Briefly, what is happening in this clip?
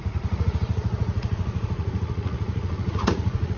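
Motorcycle engine idling with an even, pulsing beat.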